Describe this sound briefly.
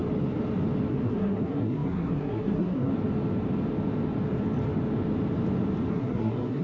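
Cabin noise of an Air India Boeing 787 Dreamliner in cruise flight.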